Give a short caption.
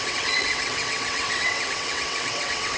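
Creality Ender 3 3D printer running a print: the steady hum of its cooling fans and stepper motors.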